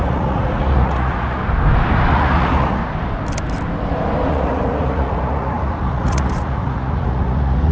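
Roadside traffic noise over a steady low rumble, with a vehicle passing that swells and fades about two seconds in. Two short clicks come later, one about three seconds in and one about six seconds in.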